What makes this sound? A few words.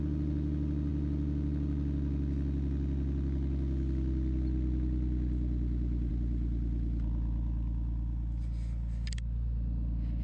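car engine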